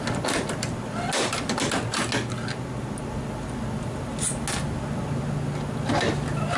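Hand rivet gun setting aircraft rivets: a series of sharp mechanical clicks and snaps as the handles are squeezed stroke after stroke. The clicks come in two groups a few seconds apart, with a quieter pause between while the next rivet goes in.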